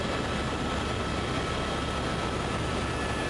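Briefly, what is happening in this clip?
Eurocopter AS350 B3 helicopter in flight, heard from inside the cabin: the steady, loud whine of its single turboshaft engine, with several high tones held over a low rotor rumble and a constant rush of air.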